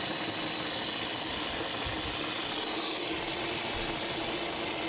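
Small electric food chopper running steadily with a constant motor hum, its blade chopping walnuts in the plastic bowl.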